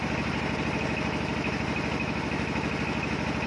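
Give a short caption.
Sawmill band saw running steadily with an even mechanical drone as it saws a slab off a log of red-hearted wood.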